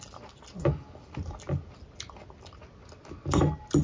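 A person chewing a mouthful of raw salad close to the microphone: a few soft, irregular chews, then a louder crunching bite near the end.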